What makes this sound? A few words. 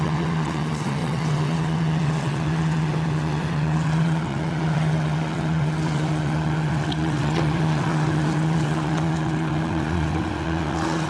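motorboat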